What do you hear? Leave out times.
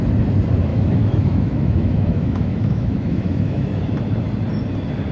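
Intermodal freight train's container and trailer cars rolling past on the rails: a steady, heavy rumble of wheels on track.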